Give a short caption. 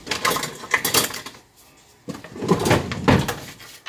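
Rummaging in a kitchen drawer for a big spoon: utensils clattering and knocking in two bursts.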